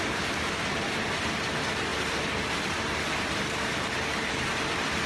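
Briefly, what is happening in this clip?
Horizontal hydraulic waste-paper baler running: a steady mechanical hum with a few held tones under broad machine noise.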